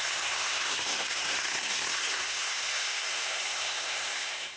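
Saker 20 V cordless mini chainsaw running and cutting through woody shrub stems at ground level, a steady, loud whir of motor and chain in wood that stops abruptly near the end.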